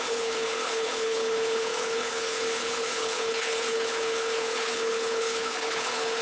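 Steady machinery hum with a constant mid-pitched whine, as of a car ferry's deck ventilation and engine-room machinery heard on deck. Three faint clicks come in the second half.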